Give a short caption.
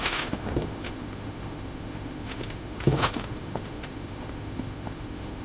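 Dry cornstarch chunks crunching and crumbling as they are crushed, in three short crackly bursts.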